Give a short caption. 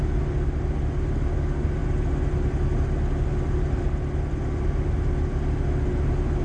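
Light-sport airplane's piston engine idling steadily with the propeller turning, heard from inside the cockpit.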